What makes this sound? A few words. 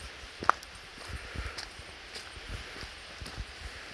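footsteps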